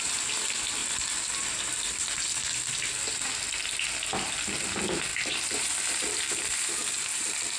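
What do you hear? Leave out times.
Chopped onions sizzling in hot mustard oil in a frying pan, a loud steady hiss.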